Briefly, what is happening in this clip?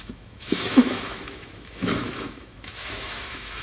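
Hands squishing and kneading slime: wet squelches with many small irregular pops and clicks as air pockets burst. The first part is a clear glitter slime.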